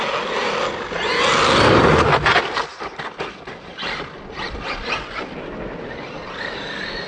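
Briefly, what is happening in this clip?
Traxxas Maxx RC monster truck driving past repeatedly: its brushless electric motor whines, rising and falling in pitch as it speeds up and slows, over tyre noise on wet pavement.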